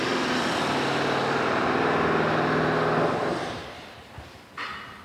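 A motor vehicle's engine running steadily, then fading away about three and a half seconds in, followed near the end by a brief sharp noise.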